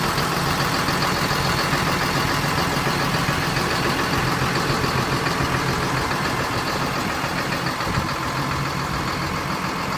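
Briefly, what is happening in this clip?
John Deere 6930 tractor's six-cylinder diesel engine idling steadily.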